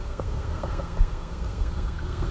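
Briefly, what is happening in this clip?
Off-road vehicle engine running at low revs as a UAZ-469 drives along a snowy track.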